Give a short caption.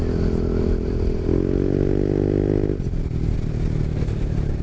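Yamaha NMAX 155 scooter's single-cylinder engine running under way, its note rising and falling as it rides.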